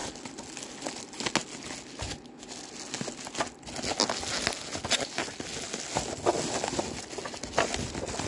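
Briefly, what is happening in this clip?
Bubble wrap crinkling and crackling as it is pulled off and unwrapped by hand.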